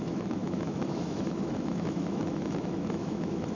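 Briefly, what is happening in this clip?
Cabin noise of a Boeing 737-800 in its climb after takeoff: the steady, low drone of its CFM56 engines and the airflow, heard from inside the cabin.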